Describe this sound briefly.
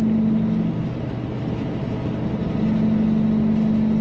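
Semi truck's diesel engine running steadily under way.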